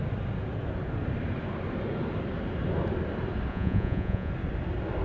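Boeing 777-200ER's twin jet engines running at low taxi thrust as the airliner rolls along the taxiway: a steady jet noise, swelling slightly around three to four seconds in.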